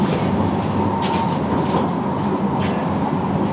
Ten Katestraat, Amsterdam, Niederlande - 90s - Ten Katestraat
Tram, Amsterdam, Straßenbahn, Line 17 Lijn 17
Amsterdam, Netherlands